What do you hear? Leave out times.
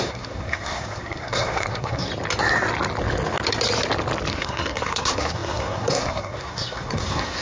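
A metal slotted spoon stirring and mashing soft boiled pumpkin in a metal pot.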